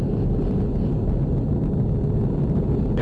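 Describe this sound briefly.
Steady low roar of jet engine and airflow noise heard on board an aircraft in flight.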